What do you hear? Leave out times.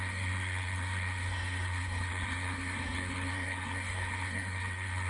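BMW R1200GS motorcycle on the move: its flat-twin boxer engine running steadily at road speed, mixed with wind and road noise.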